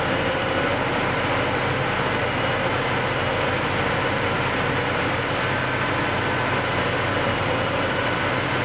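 Caterpillar 5110B hydraulic excavator's diesel engine running steadily while the machine works, a constant low drone with faint steady tones and no breaks.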